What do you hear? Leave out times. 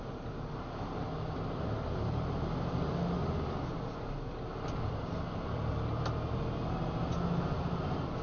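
Diesel engine of a semi truck pulling loaded double trailers.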